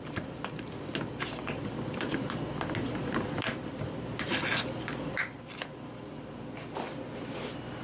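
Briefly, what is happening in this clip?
Plastic squeeze bottle of sour cream being handled and squeezed over a plate: scattered small clicks and crackles of plastic.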